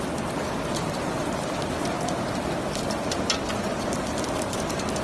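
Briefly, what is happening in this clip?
Heavy rain mixed with small hailstones falling onto a wet marble floor: a steady hiss of rain with scattered sharp ticks of hailstones striking the stone.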